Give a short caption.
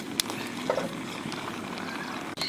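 Metal ladle and lid clinking against a stainless-steel soup pot.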